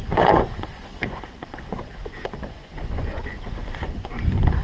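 Wind rumbling on the microphone and water sounds around a fishing kayak, with two short loud noisy bursts right at the start and scattered light clicks of gear being handled.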